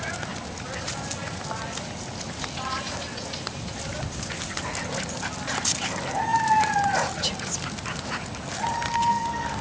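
Jack Russell Terriers whining: a high whine that drops in pitch just past the middle and another held steady near the end, with a few sharp clicks in between.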